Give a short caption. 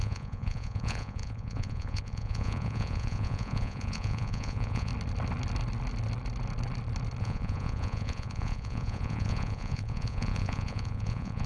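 Wind rushing over the microphone of a camera mounted on a road bike riding at race speed: a loud, steady low rumble.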